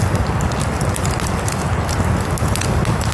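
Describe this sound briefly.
Wood campfire crackling, with many sharp, irregular pops and snaps of burning logs, over a steady low rush of a nearby river.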